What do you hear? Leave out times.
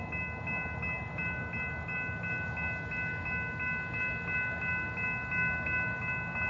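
Railroad grade-crossing warning bells ringing steadily over the low rumble of a train on the line.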